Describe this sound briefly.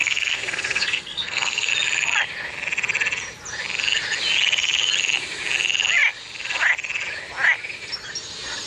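Green water frog calling.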